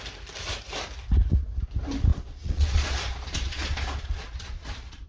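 Tissue paper rustling and crinkling as a present is pulled from a gift bag, with a couple of dull knocks about a second and a half and two seconds in.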